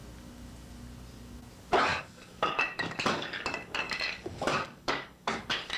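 Bare feet and hands striking handheld wooden boards. One hard thunk comes about one and a half seconds in, then a quick run of a dozen or so knocks and thuds, some with a short ring, over the next few seconds.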